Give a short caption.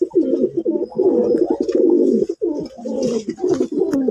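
A flock of fantail pigeons cooing almost without pause in overlapping low phrases, with scattered higher chirps and a few sharp clicks.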